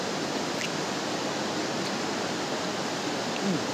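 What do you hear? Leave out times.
Mountain river rushing steadily.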